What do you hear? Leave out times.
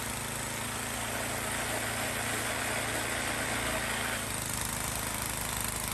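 Snapper 1030 two-stage snowblower running steadily under load while its auger and impeller chew through heavy, saturated wet snow and throw it from the chute.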